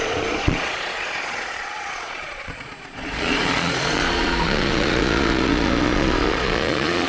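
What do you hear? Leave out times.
Corded jigsaw cutting through an OSB-topped subfloor panel, running steadily in three stretches; each time it slows and fades before the saw is started again.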